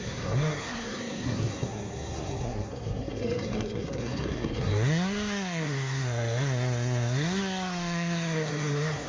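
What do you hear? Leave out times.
Husqvarna two-stroke chainsaw bucking a felled tree trunk.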